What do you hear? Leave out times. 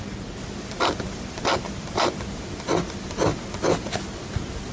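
Pilot Falcon (Elabo) 14K gold soft extra-fine fountain pen nib scratching across paper in short, separate strokes.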